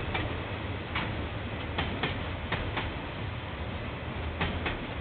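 Railway wagon wheels clicking over a rail joint as a slow train passes, the clicks coming in pairs about a quarter-second apart, over a steady low hum.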